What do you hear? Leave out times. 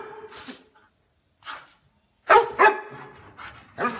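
Dogs barking repeatedly and loudly.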